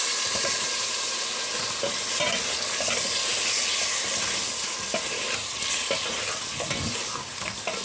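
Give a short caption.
Freshly added raw potato cubes sizzling in hot oil and masala in a metal pot, stirred with a plastic spoon that scrapes and knocks against the pot.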